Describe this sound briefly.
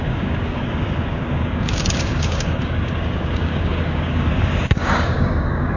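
Cabin noise of an Opel car driving along a road: a steady, loud engine and tyre rumble with a strong low hum.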